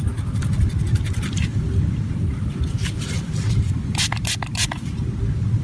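Gloved fingers rubbing and scraping dirt off a freshly dug Indian Head cent to bring out its date, under a steady low rumble. A quick cluster of short, sharp scratchy sounds comes about four seconds in.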